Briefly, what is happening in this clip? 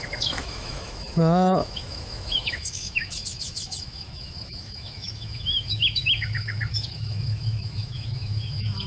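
Meadow ambience: scattered bird chirps and trills and a steady high insect whine over a low rumble.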